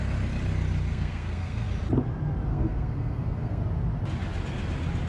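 Steady low rumble of a motor vehicle's engine running, with a brief sharp knock about two seconds in.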